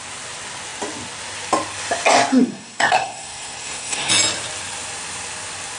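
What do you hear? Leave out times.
Wheat parotta deep-frying in hot oil in an iron kadai, a steady sizzle.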